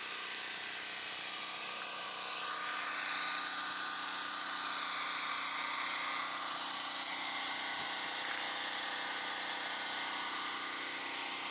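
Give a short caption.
An engine running steadily with a whine.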